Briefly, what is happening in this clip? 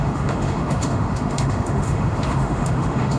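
Chickens pecking at feed on the ground.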